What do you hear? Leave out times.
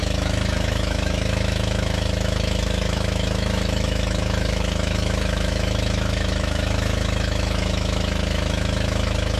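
Outrigger motor boat's engine running steadily while under way, with water rushing and splashing along the hull and outrigger floats.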